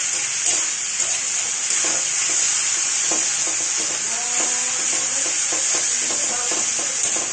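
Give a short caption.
Onion, green chillies and dried fish frying in oil in an aluminium kadai with a steady sizzle. A metal spatula stirs and scrapes against the pan, with repeated scrapes and clicks.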